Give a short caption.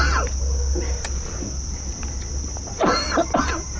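Insects chirring steadily in one high, unbroken tone.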